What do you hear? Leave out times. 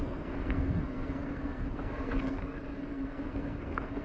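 A mountain bike rolling fast down a hard-packed dirt road: a steady humming drone under a rush of wind.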